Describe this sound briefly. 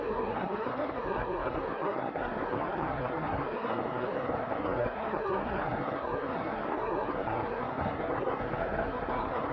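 Volantex Ranger RC plane in cruising flight, heard through its onboard camera's microphone: a loud, steady rush of airflow over the airframe with a faint, steady whine from its electric motor and propeller.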